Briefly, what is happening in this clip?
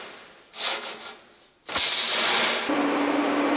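Steel parts and clamps clanking and ringing against a steel fixture table, with several sharp metallic knocks.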